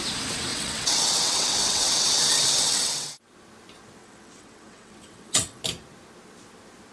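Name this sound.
dish rack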